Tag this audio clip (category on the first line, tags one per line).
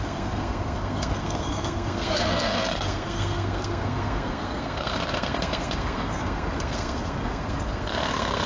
Soundscapes > Urban
traffic
residential
Field
recording
ambience
birds